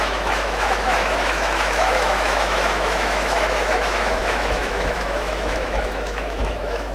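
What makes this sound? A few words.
audience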